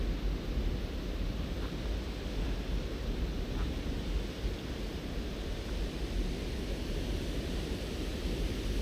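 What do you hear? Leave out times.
Steady rushing of river white water below a dam, a loud, even noise with a deep rumble underneath.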